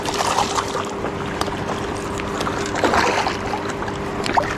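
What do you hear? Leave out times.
A hooked golden dorado thrashing and splashing at the surface as it is reeled in to the rocks on a baitcasting rod, with water sloshing and many short splashes.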